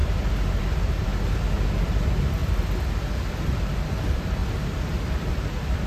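Steady road noise inside a moving vehicle on a rain-soaked road: a deep rumble under an even hiss of tyres on wet tarmac and rain.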